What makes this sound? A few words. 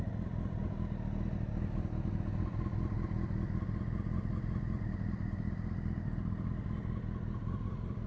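motorcycle engine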